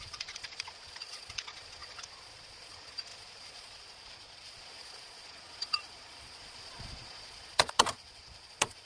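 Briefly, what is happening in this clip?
Metal spoon clinking and scraping against a ceramic bowl as beaten egg is stirred.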